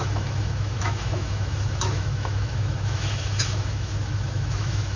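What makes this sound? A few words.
spatula stirring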